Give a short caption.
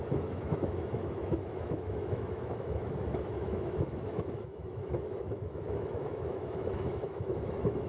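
Venice Simplon-Orient-Express Wagons-Lits carriages rolling past on the track. Their wheels make a steady rumble on the rails, with wheel clacks over the rail joints, growing slightly louder over the stretch.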